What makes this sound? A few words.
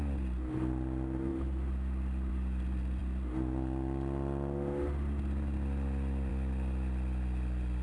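car exhaust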